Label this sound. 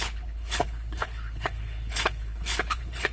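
cleaver chopping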